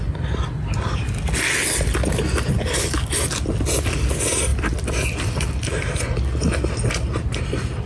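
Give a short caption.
A person eating rice vermicelli and chilies from a big bowl: chewing, mouth smacks and slurps, with chopsticks and a spoon clicking and scraping against the bowl.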